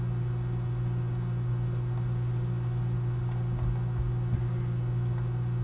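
Steady low electrical hum, with faint, quick clicks over it: a computer mouse clicking as pen-tool points are placed.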